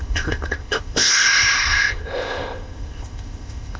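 Hands handling paper collage pieces on a journal page: a few faint taps, then a soft paper rustle about a second in that lasts about a second and fades.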